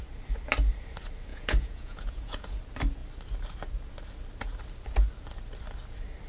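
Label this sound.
trading cards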